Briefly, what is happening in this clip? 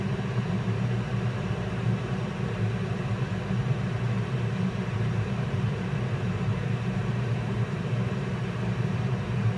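Aicok single-serve pod coffee maker running a brew cycle: a steady, even hum from the machine's pump.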